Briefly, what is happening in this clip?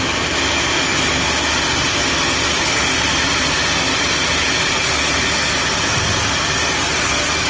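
CNC router's 9 kW spindle and boring unit running steadily while machining a board panel: a steady high whine over a hiss.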